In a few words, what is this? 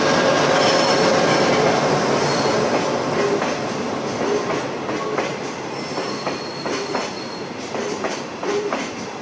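freight train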